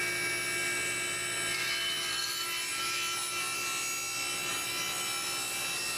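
Table saw running steadily at speed, its motor and spinning blade making a constant whine, together with a dust collector running.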